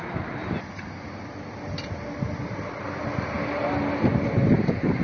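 Steady outdoor background noise with indistinct voices, which grow louder near the end, and a couple of light clinks from steel serving vessels.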